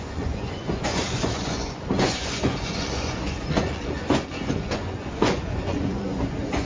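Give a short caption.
Train running along the track.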